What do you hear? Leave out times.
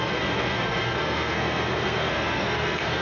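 Steady mechanical drone from a running machine.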